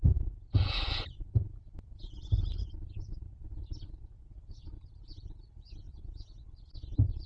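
Barn owl chicks begging for food: two loud rasping hisses in the first second and a half, then a shorter one and a string of faint high twittering calls. Soft low knocks of birds shifting in the nest cavity are heard now and then.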